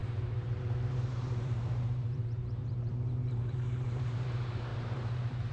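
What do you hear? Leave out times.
An engine or motor running steadily, a low hum at constant pitch, over a constant hiss of outdoor noise.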